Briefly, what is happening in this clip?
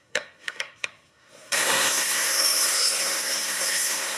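Table saw running and crosscutting a board into small triangular wedges on a sled jig.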